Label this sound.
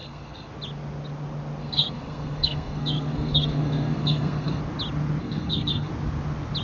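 songbird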